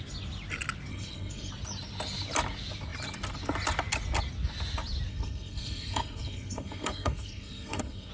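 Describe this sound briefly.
Garden ambience with birds chirping and a low steady rumble, broken by a handful of sharp clicks and taps from toy trucks being handled on a wooden deck, including the plastic rear door of a toy container trailer.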